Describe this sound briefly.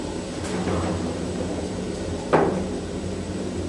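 Inside a Schindler Eurolift traction elevator car: a steady hum from the car and its equipment, broken by a few short knocks.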